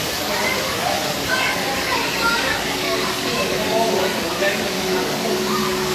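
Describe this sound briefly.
Background chatter of a crowd of children and adults playing, over the steady rush of running water from water-play tables and fountains, with a low steady hum underneath.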